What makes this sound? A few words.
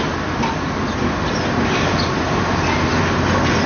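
truck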